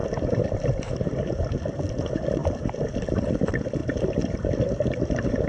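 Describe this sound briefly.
Muffled underwater noise heard through a camera's waterproof housing: a steady low rush of water with many faint scattered clicks.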